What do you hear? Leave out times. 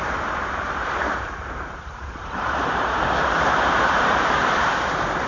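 Small sea waves breaking and washing up a sloping concrete seawall.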